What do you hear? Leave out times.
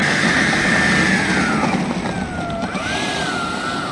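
120 mm Schuebeler DS-82-DIA electric ducted fan in a 14S-powered HSD L39 model jet, running as the jet rolls along the runway. It gives a high whine over rushing air.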